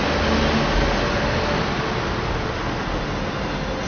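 Steady outdoor background noise: an even hiss with a low rumble, like distant street traffic.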